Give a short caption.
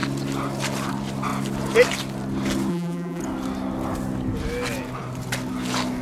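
German Shepherd giving a few short whining yelps while it waits on leash, keyed up before a protection bite. A steady low drone runs underneath.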